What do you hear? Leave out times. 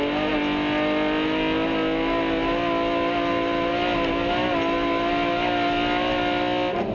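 Off-road race car's engine heard from inside the cabin, running hard under load.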